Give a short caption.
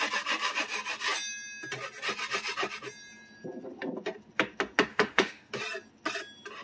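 Hand scraping and rubbing on the surface of a 3D printer's heated print bed to clean it.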